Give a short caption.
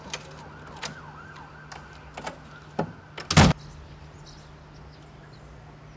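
A few sharp clicks and knocks at a wooden door with a keypad lock.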